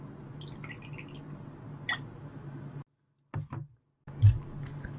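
Soju poured from a glass bottle into a shot glass: soft trickling, a sharp glass clink about two seconds in, then the sound drops out for about a second before a loud low thump as the bottle is set down on the table near the end.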